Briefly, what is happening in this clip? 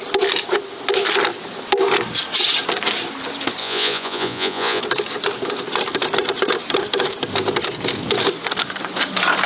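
Repeated sharp knocks and cracks of green bamboo culms being split and handled with a cleaver.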